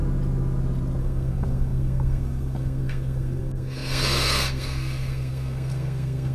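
A steady low hum, with a brief hiss about four seconds in.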